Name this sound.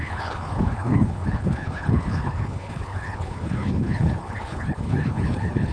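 birds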